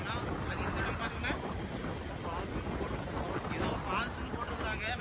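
Wind buffeting the microphone of a phone held out on a moving motorcycle, a loud, steady low rumble with road and engine noise underneath, and a voice breaking through now and then.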